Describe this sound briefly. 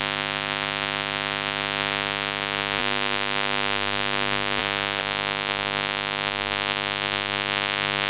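Steady electrical mains buzz with hiss: a stack of unchanging tones that never varies, typical of hum picked up on the audio feed.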